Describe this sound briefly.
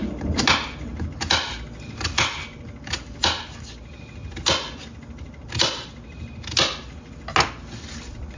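Kitchen knife dicing peeled potatoes on a wooden cutting board.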